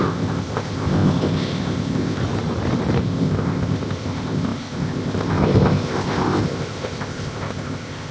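Sea waves breaking and washing up a sand-and-pebble beach, swelling in surges, with wind buffeting the microphone.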